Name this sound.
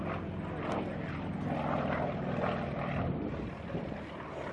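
aircraft engine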